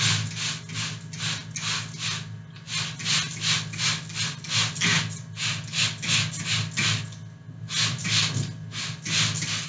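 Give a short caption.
Cloth wiping the large leaves of a white bird of paradise (Strelitzia) to clean off dust.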